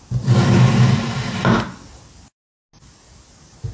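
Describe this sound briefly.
Knife slicing through packed kinetic sand over and over.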